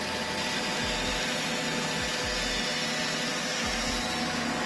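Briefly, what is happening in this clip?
Wood-Mizer LT15 WIDE electric band sawmill running steadily: a dense, even whir with faint whining tones over it.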